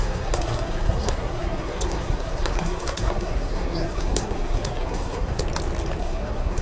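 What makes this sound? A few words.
ambient noise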